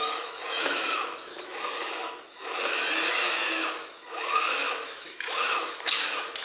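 Radio-controlled Tamiya Ford F350 High-Lift truck's electric motor and gearbox whining in bursts as it crawls over rubble. The whine rises and falls in pitch with the throttle and drops away briefly twice.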